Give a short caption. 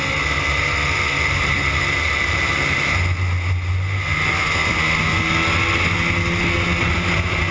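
Rental go-kart engine heard from on board, running hard at high revs with the pitch rising and falling as the kart goes through corners.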